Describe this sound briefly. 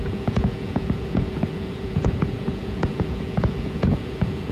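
Fireworks going off in quick succession: a dense string of bangs and crackles.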